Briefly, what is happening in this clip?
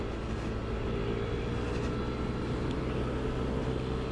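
Yamaha Aerox scooter's single-cylinder engine running under way.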